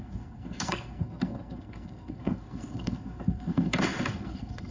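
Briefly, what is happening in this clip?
A plastic retention clip being worked loose and pushed out through a hole in a 2021 Ford Bronco's hollow steel tailgate: irregular plastic clicks and knocks against the metal.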